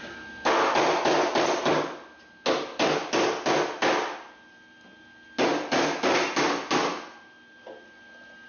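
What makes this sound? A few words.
hammer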